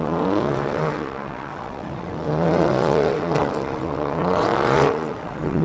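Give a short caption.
A muscle car's engine, said to be a Hellcat's, revving hard again and again, its pitch rising and falling as the car spins donuts.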